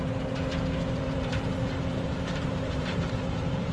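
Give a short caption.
Heavy farm vehicle's diesel engine running steadily under way.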